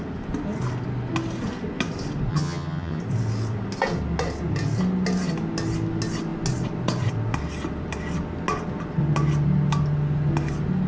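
A spoon scraping and tapping around the inside of a stainless steel mixing bowl as rice and peas are emptied into a rice cooker pot. The short scrapes and clicks repeat about two or three times a second.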